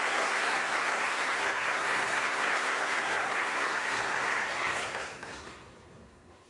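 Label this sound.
applause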